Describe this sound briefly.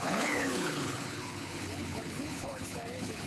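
Fuel-injected 598 cubic inch Shafiroff big-block Chevy V8 running just after starting.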